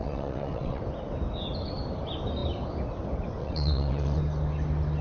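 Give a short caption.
Small birds chirping and calling in short, scattered notes over background ambience.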